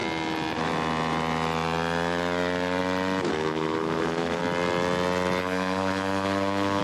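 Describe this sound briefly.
Yamaha R3's parallel-twin engine at racing revs.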